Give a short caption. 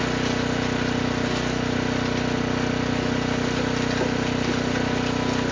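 Forest Master FM6DD compact wood chipper's 6.5 hp four-stroke petrol engine running steadily at speed.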